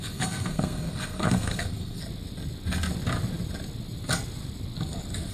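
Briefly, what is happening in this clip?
A Speedy Sharp carbide sharpener scraping the burr off a drilled hole in a thin soft-steel taping knife. It makes faint, irregular scrapes and clicks.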